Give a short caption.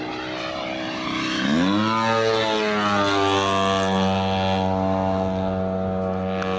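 A 35% scale Aeroworks Extra 260 radio-control aerobatic plane's engine and propeller, running in flight.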